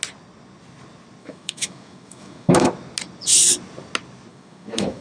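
Computer mouse and keyboard clicks: a handful of sharp, separate clicks at irregular intervals, with a duller knock a little past halfway and a short hiss just after it.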